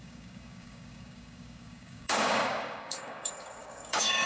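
Two shots from a Llama Minimax .45 ACP pistol, about two seconds apart, each followed by metallic ringing and small clinks. The pistol is cycling normally after being oiled, firing the last rounds in the magazine.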